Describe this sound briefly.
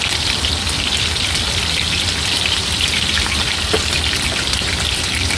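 Fish frying in shallow hot oil in a cast iron skillet: a steady sizzle with constant small pops and crackles of spattering oil, over a low steady hum.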